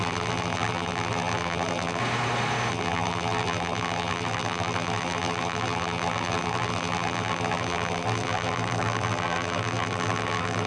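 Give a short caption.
Hardinge HLV-H toolroom lathe running under power.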